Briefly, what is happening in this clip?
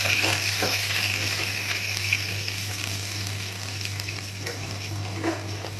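Taro-leaf parcels filled with gram-flour paste sizzling in hot oil in a kadai.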